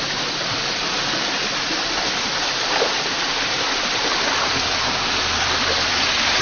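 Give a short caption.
Waterfall rushing, a dense even noise of falling water that slowly grows louder.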